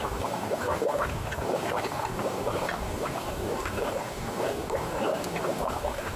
Caldara di Manziana - Small mud pools
A little puddle with boiling mud. Some crickets and bird chirps in the distance, along with other animals calls fro the near wood.
The audio has been cropped to eliminate plane's noises from the near airport.
No other modifications has been done.
TASCAM DR100 MKII